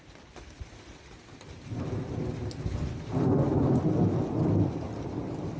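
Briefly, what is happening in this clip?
Rain falling steadily.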